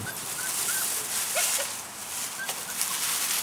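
Puppies giving a handful of short, high squeaks, over a steady rustling of grass and handling noise.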